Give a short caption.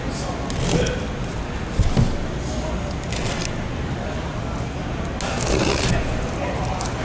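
Cardboard card boxes being handled and unpacked from a case: a handful of scattered knocks, taps and scrapes over a steady low background hum.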